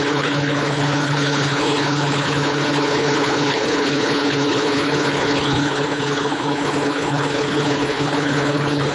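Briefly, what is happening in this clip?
Countertop blender motor running at a steady pitch, blending a pink fruit smoothie in its jar.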